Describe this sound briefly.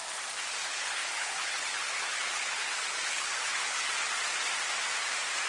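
Concert-hall audience applauding after a symphony's final chord.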